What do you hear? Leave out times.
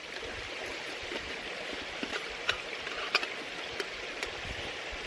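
Hands packing away camping stove gear.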